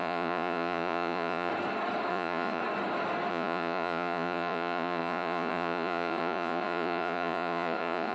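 Power-driven coffee cherry pulping machine running steadily as coffee cherries are fed into it.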